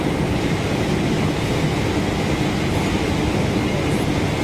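Steady rumble and rush of a Boeing 777-224ER's GE90 engines and airflow heard inside the cabin on final approach, low over the airfield just before touchdown.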